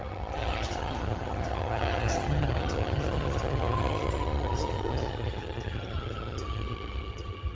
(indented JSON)
{
  "title": "Amsterdam, Noorderpark, Amsterdam, Nederland - Wasted Sound Metro Station",
  "date": "2019-10-30 10:46:00",
  "description": "Wasted Sound from the metro station Noorderpark.",
  "latitude": "52.39",
  "longitude": "4.92",
  "altitude": "2",
  "timezone": "Europe/Amsterdam"
}